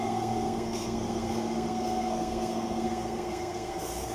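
A machine running steadily: a constant droning hum at a fixed pitch, with no change in speed.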